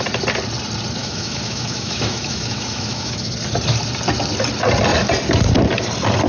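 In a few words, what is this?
candy wrapper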